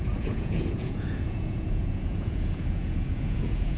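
A low, steady rumble of open-air background noise, with no distinct event standing out.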